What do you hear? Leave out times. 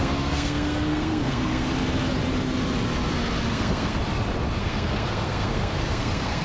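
TVS Apache RR 310's single-cylinder engine running steadily under way, with wind rushing over the microphone.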